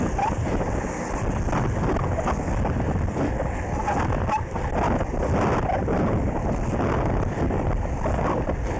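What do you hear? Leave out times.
Wind buffeting a moving camera's microphone at inline-skating speed, mixed with the rumble of skate wheels rolling on asphalt. It is loud and steady.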